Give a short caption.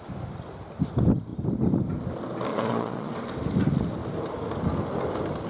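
A large sliding door rolling along its track as it is pulled shut, a low rumble that swells and fades, with a few sharp knocks. Wind on the microphone adds to the rumble.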